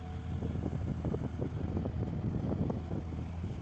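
Diesel engines of a Komatsu hydraulic excavator and a farm tractor running, a steady low rumble with small irregular knocks over it.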